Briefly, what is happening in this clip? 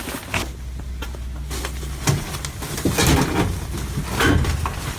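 Scattered knocks and rustling as foil-wrapped flexible ductwork and its sheet-metal fittings are handled, over a low steady hum.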